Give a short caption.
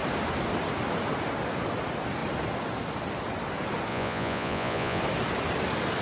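Floodwater of a small stream swollen 7 to 9 feet deep by a sudden heavy rain, rushing past trees in a steady, dense rush of water.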